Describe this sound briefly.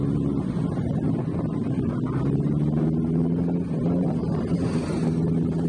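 Motor vehicle engine running steadily under a heavy low rumble.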